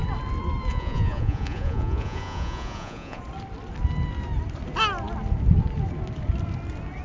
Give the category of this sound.
Soundscapes > Urban